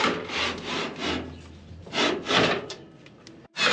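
Oven's stainless-steel bottom drawer scraping and rubbing on its runners as it is worked open, in a run of short strokes. Near the end, after a brief gap, a sudden loud burst of noise.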